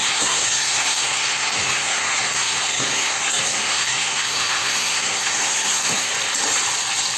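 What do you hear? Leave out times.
Sliced spiny gourd (kheksa) sizzling steadily in hot mustard oil in a metal kadhai, stirred with a spatula that scrapes and knocks against the pan now and then.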